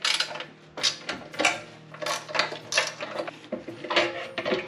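Irregular metallic clinks and knocks of the carburetor, its linkage and tools being handled as the stock carburetor is pulled off a HiSun mini bike engine.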